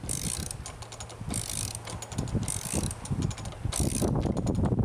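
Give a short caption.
GO Windlass pump-action ratchet windlass being rocked back and forth on a canal lock paddle spindle.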